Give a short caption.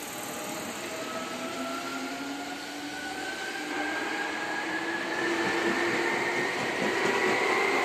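Seibu 2000-series electric train pulling away from a station.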